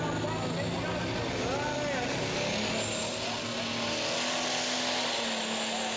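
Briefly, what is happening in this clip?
Turbocharged diesel engines of pulling tractors running hard under load as they drag a weight-transfer sled.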